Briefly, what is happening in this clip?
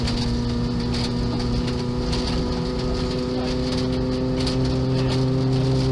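A Nissan Micra 1.0-litre rally car's engine heard from inside the cabin at stage pace. It pulls hard with its pitch climbing slowly for most of the stretch.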